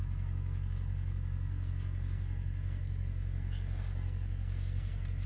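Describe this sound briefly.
Tractor engine idling steadily, a low even running note that holds at one speed, with a few faint knocks and rustles close by.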